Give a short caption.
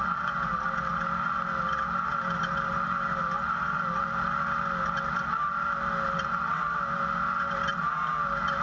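Class 2000 off-road race car's engine running loud and steady at speed, heard from inside the cockpit, its pitch rising and dipping only slightly.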